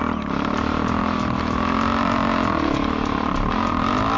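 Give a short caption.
Quad ATV engine running under throttle while riding.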